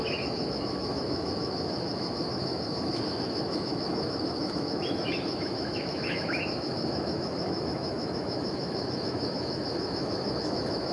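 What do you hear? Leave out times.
Forest insects droning in one steady, high-pitched note, with short bird chirps a few times over it.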